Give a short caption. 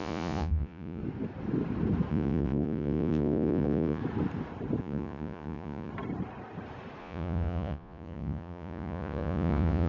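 Night city street ambience: passing car traffic and a general low rumble, with wind buffeting the microphone. The background changes abruptly several times.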